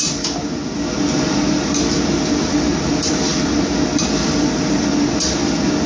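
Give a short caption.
A cooking utensil stirring eggplant into pumpkin and mushrooms in a pan.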